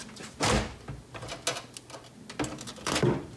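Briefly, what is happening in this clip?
Scattered light clicks and taps of screws being taken out of a gaming PC's case.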